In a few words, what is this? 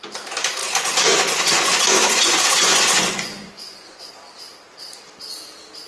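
sewing machine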